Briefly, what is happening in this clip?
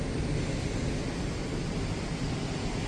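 Large waterfall and gorge rapids in heavy flow, giving a steady, deep rush of falling water.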